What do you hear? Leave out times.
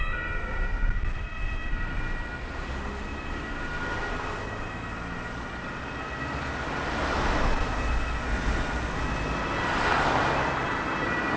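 German two-tone emergency-vehicle siren (Martinshorn) sounding, stepping back and forth between two pitches.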